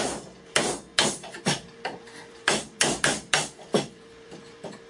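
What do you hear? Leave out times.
A woodworking chisel being struck to chop a mortise in a hardwood block: sharp blows in quick bunches of two to five.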